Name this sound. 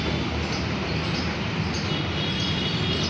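outdoor ambience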